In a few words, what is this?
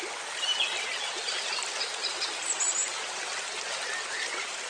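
birds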